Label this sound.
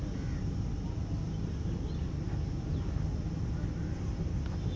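cricket bat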